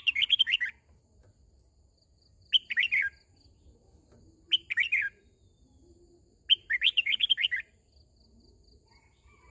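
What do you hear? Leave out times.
Red-whiskered bulbul singing.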